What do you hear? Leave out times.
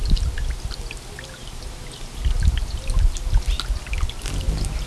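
Water from a garden fountain's bubbler pouring and splashing into its plastic basin, with an uneven, fluctuating low rumble.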